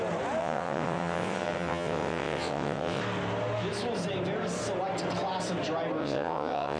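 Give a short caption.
Dirt-track modified race cars running on the track, a mix of engines whose pitch rises and falls as they pass.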